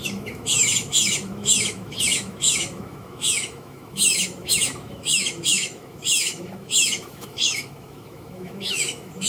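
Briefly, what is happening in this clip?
Fledgling eastern bluebird giving repeated short, high begging calls, each dropping slightly in pitch.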